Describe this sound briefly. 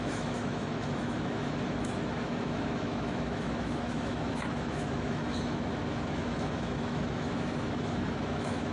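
A few light wooden clicks and taps as a plywood rail piece is test-fitted against plywood frames, over a steady low machine hum.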